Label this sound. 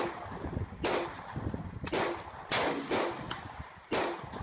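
gunshot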